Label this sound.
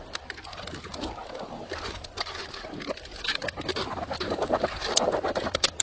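caulk gun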